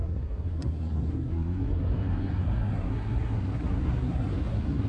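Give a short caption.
Wind rushing over a helmet-mounted action camera at riding speed, with a BMW R1150R's boxer twin engine running steadily underneath.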